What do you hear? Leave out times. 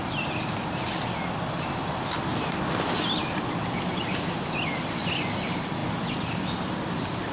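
Steady high-pitched insect chorus in the woods, broken by a few sharp clicks.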